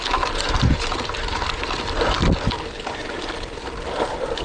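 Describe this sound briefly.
Gravel bike tyres rolling over a gravel track, a steady crunching hiss with many small clicks and rattles from the bike.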